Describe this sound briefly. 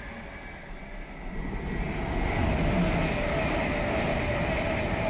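Two electric passenger trains passing at speed.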